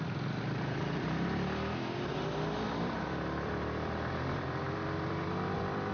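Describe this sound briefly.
Yamaha R15 V3's single-cylinder engine idling.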